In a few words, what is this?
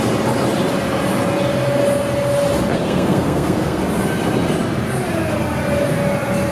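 winery machinery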